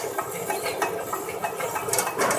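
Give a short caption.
Fabric inspection machine running a roll of lining fabric through its rollers under a wheeled yard counter.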